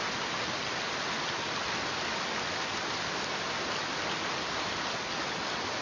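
Fast-flowing mountain stream water rushing steadily.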